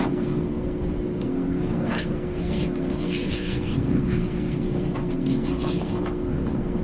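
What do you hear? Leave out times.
Corrugated cardboard being handled and worked by hand: faint intermittent scraping and rustling with small sharp clicks, over a steady low hum.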